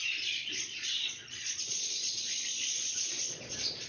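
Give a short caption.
Lovebirds chattering: a continuous stream of rapid, shrill chirps and squawks.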